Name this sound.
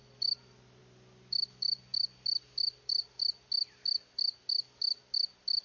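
cricket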